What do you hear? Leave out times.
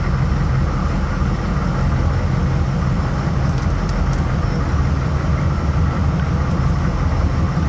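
AM General M998 Humvee's V8 diesel engine running with a steady low drone, and a few faint clicks.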